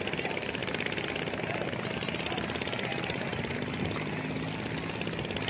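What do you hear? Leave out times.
Motorboats' long-tail outboard engines running on the river, a steady engine drone.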